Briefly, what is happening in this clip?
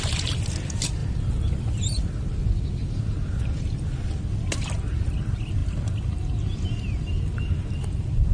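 Water trickling and dripping off a wet fishing net as it is hauled up over the side of a wooden boat, with a few sharp clicks from handling the net. A steady low rumble runs underneath.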